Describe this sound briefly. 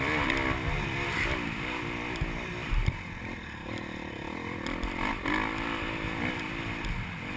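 Dirt bike engine heard from the rider's helmet, revving up and falling back over and over as the throttle is worked on a rough trail, with occasional sharp knocks from the bike over bumps.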